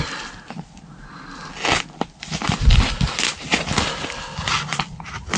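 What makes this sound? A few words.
handling noise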